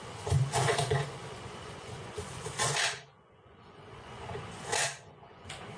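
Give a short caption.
Kitchen knife dicing an onion and knocking down onto a hard chopping board.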